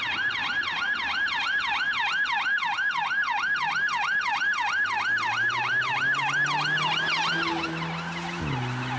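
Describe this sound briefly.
Police car sirens: a rapid yelp siren sweeping up and down.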